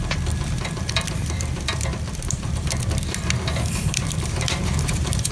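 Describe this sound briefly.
Logs burning in a wood fireplace: a steady low rumble with a dozen or so sharp crackles and pops scattered through it.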